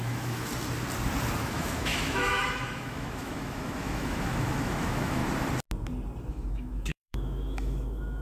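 Street traffic noise with a car horn sounding once, briefly, about two seconds in. The street sound cuts off suddenly about five and a half seconds in, followed by a quieter steady low hum.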